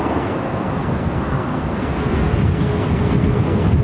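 Airbus A320-family airliner taxiing, its twin jet engines running at low taxi power as a loud, steady rumble. A faint steady hum joins about two seconds in.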